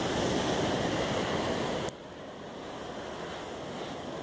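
Surf washing up a sandy beach, a steady rushing noise mixed with wind on the microphone; the noise drops suddenly about two seconds in.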